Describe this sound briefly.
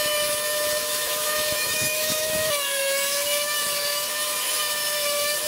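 CNC router spindle running while its bit cuts a shallow groove into MDF, giving a steady high whine.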